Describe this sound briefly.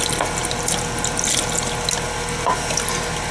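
Onion brine poured from a saucepan over raw chicken pieces in plastic containers, splashing and trickling, with a few light knocks scattered through.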